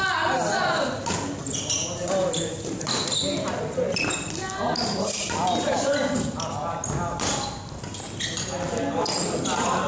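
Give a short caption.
Irregular footfalls and stamping lunges of badminton shadow footwork on a hard indoor court floor, with voices talking throughout.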